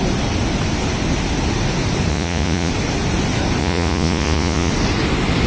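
White-water mountain river rushing: a steady, even noise of fast-flowing water.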